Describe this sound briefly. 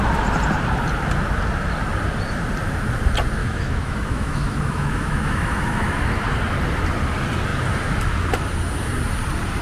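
Road traffic on a street: a steady hiss of cars going by.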